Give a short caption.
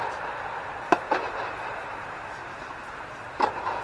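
Tennis rally on an indoor hard court.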